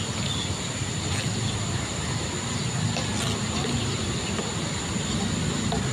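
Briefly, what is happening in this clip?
Outdoor ambience of a steady, high-pitched insect drone over a low rumble, with a few faint clicks and chirps scattered through.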